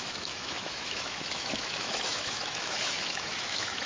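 Shallow, low-water creek trickling and gurgling steadily, a little louder from about two seconds in.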